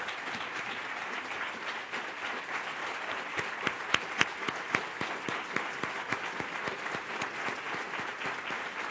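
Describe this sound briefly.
Large audience applauding steadily, many hands clapping together.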